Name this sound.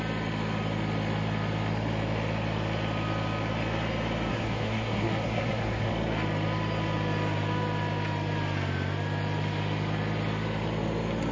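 tractor engine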